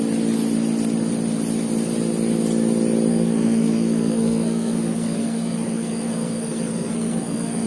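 An engine-like motor drone running steadily at one low pitch, easing a little softer about halfway through.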